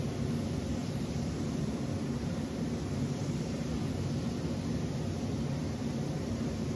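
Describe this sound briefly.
Compressed-air spray gun hissing as it lays on 2K primer, over a steady low rumble of the spray booth's ventilation.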